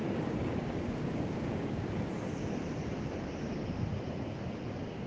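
Fast-flowing creek rushing over rocks: a steady noise of water that eases slightly near the end.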